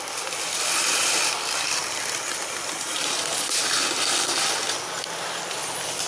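Long-tailed macaque biting and chewing a cob of corn: a sharp crunch about three and a half seconds in and a smaller click about a second and a half later, amid soft crackling and rustling.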